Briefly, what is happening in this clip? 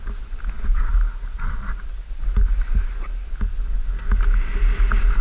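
Skis hissing through deep powder snow, the hiss swelling and fading with each turn, over a low rumble of wind buffeting the camera microphone.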